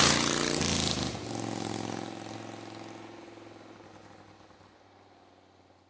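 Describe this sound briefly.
A road vehicle driving past.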